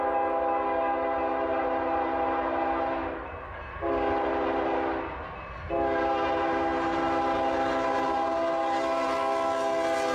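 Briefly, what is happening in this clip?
Union Pacific freight locomotive horn sounding several long blasts, with two short breaks, as the train nears a grade crossing.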